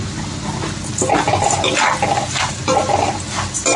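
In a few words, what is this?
spoon stirring pan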